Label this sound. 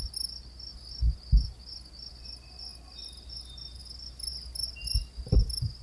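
cricket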